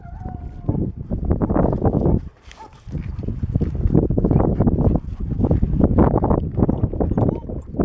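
Footsteps and dogs' paws crunching on a gravel path, irregular and close, with German Shepherds panting. There is a short lull about two seconds in.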